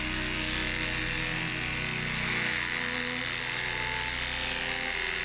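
Cordless dog clipper fitted with a 7FC blade running with a steady motor hum, then shaving through matted fur from about two and a half seconds in, which adds a louder hiss as the blade cuts.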